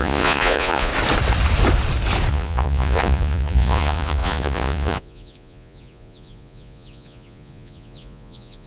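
Backpack straps, buckles and clothing rustling and clicking close to the microphone as a pack is taken off, with a low rumble; it cuts off suddenly about four and a half seconds in. Faint short chirps of small birds follow.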